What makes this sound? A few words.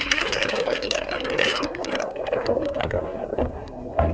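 river rapids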